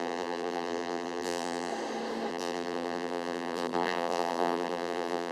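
R68 subway train coming to a stop at a station platform, with a steady hum of the cars' equipment. There are short hisses about one and a half and two and a half seconds in, then a few sharper door sounds around three and a half seconds in as the doors open.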